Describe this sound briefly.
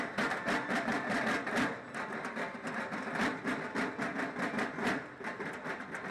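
Drums played in a fast, dense, continuous beat, loud throughout.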